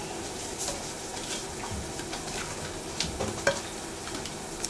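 Silicone spatula scraping thick poppy-seed batter out of a glass bowl into a glass baking dish: faint soft scrapes and light clicks against the glass, a few sharper ones after about three seconds, over a low steady hum.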